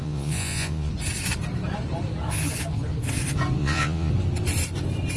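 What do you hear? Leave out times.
Stick (arc) welding on a steel muffler: the arc crackles and hisses in repeated short bursts as the rod is struck and run along the joint, over a steady low hum.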